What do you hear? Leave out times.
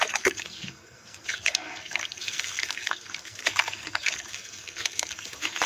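Hands sloshing through muddy water in a basin and squeezing and crumbling lumps of gritty red dirt, with irregular splashes and wet crackling.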